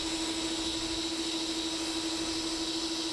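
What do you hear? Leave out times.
Twin 70 mm 12-blade electric ducted fans of a radio-controlled Boeing 737 MAX-8 model running with a loud, steady whine, pushing the model along grass.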